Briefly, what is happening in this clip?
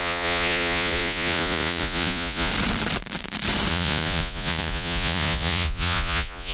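Blue hook-and-loop (Velcro) strips being peeled apart slowly, a long crackling rip of the hooks pulling free of the loops, in several drawn-out pulls with short pauses between them.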